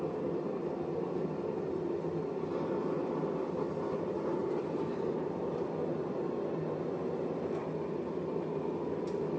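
Propane gas forge burner running with a steady rushing sound. A couple of light metal clicks come near the end, as the tongs handle the billet at the forge.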